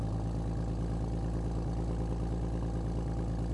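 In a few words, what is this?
car exhaust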